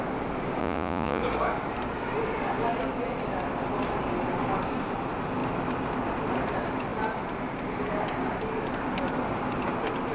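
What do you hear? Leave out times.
Busy shop background noise: indistinct chatter of other people's voices over a steady low hum, with no words clear enough to make out.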